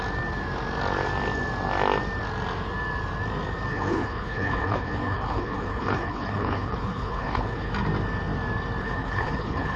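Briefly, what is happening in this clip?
A trigger spray bottle gives several quick squirts.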